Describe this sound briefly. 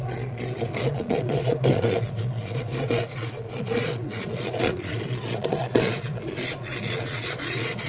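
Fingers scraping thick, soft frost off the inside walls of a freezer, a dense crackling, crunching scrape of packed ice crystals.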